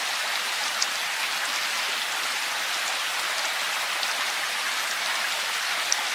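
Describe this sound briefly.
Steady forest rain: an even hiss of falling rain, with now and then a single louder drop ticking.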